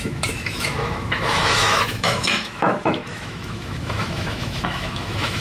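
Chopsticks clicking and scraping against a bowl of noodles while eating: a stretch of scraping about one and a half seconds in, then a few sharp clicks.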